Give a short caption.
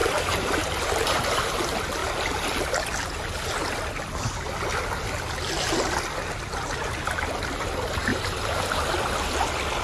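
Small waves lapping and trickling against a rocky shoreline, a steady watery wash.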